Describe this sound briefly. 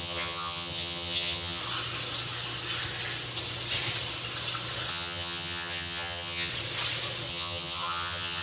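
Kitchen tap running steadily into the sink.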